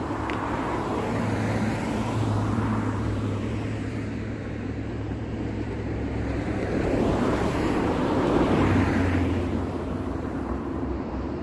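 Road traffic passing close by: one vehicle swells up and fades about one and a half to two and a half seconds in, and a second goes by about six and a half to eight and a half seconds in, over a steady low hum.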